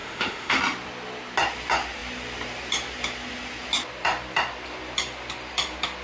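Metal carving fork and knife clinking and scraping against a glass baking dish while the baked minced-meat dish is cut into portions: a dozen or so sharp, irregular clinks, the loudest about one and a half seconds in.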